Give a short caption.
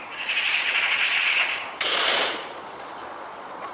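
Eurasian magpie chattering in repeated rapid rattling bursts.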